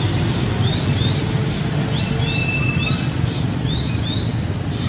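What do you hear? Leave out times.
Birds chirping.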